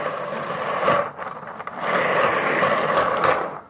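A bowling ball spun by hand in a bowling spin-practice base, making a steady rolling, scraping noise. Two spins: the first lasts about a second, the second starts about two seconds in and fades out near the end.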